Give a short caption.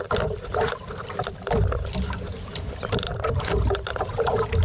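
Sea water slapping and splashing against the hull of a small boat, with wind on the microphone and scattered irregular knocks.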